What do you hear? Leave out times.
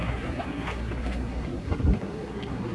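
Wind buffeting the microphone over the sea lapping against rocks.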